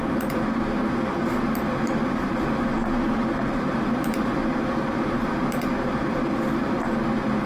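Computer mouse clicking, a handful of sharp, scattered clicks, over a faint steady room hum.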